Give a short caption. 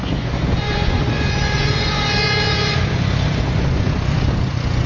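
Wind buffeting the microphone over motorcycle engine and road noise at riding speed.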